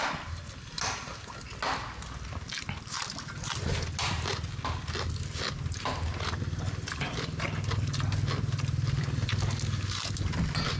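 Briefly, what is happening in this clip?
Close-up eating sounds.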